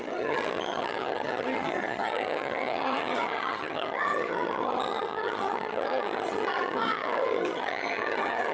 Coll!ège Twinger, rue Ovide, Strasbourg, France - School break in the Hall Collège Twinger, Strasbourg France
Recording of the morning school break in collège Twinger, Strasbourg, FRANCE.
Recorded with ZOOM H2 by the student.
LATI Program 2017